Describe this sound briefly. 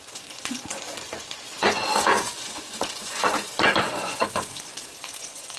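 Corn fritters sizzling steadily in canola oil in a frying pan.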